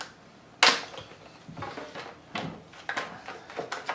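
Plastic retaining clips on the rear cover of a Lenovo ThinkCentre Edge 92z all-in-one popping loose as the cover is pried up with a plastic card: a series of sharp pops with plastic scraping between them, the loudest pop about a second in and several more close together near the end.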